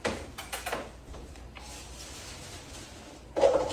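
A few light knocks and clatters of plastic play equipment being handled and set down on a padded floor, in the first second. Near the end a louder, short, low humming voice-like sound begins.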